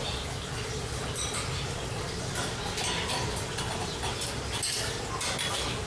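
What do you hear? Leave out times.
Scattered light clicks and clinks over a steady low hum.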